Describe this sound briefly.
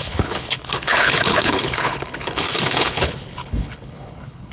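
Someone eating.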